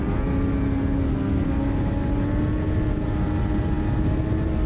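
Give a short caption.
Ski-Doo MXZ Blizzard two-stroke snowmobile accelerating hard from a stop to trail speed.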